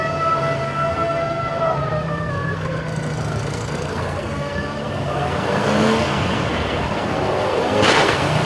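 A siren's held wailing tone that swells slightly, then winds down in pitch and fades out over the first few seconds. Old cars then drive past at low speed, with a short sharp crack, the loudest sound, about eight seconds in.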